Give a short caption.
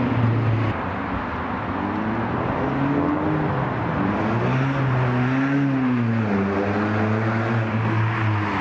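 BMW E30 318is rally car's 1.8-litre four-cylinder engine revving hard and falling away again and again, its note climbing and dropping through the gears as the car is driven flat out round tight corners.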